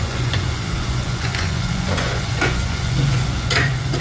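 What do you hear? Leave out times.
Simmering tomato-onion masala sizzling steadily in an enamel pot on a gas stove, with a low hum underneath.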